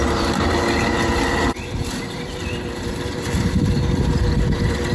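Husqvarna Automower 435X AWD battery-electric robot lawn mower running across grass, with a faint steady whine from its electric motors. The level drops suddenly about one and a half seconds in. Irregular low rumbles come about three and a half to four and a half seconds in.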